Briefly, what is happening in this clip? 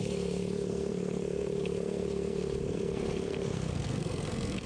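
Motorcycle engine running at a steady cruising speed while riding.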